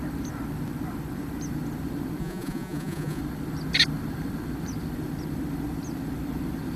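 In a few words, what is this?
chickadee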